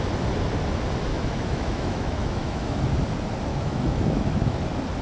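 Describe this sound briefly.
Large ocean surf breaking on a rocky shore: a steady rush of crashing waves and churning whitewater.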